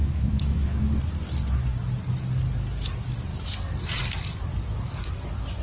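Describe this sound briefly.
A small dog chewing and crunching on fish.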